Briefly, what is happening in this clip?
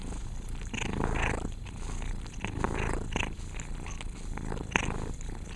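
Calico cat purring steadily close to the microphone.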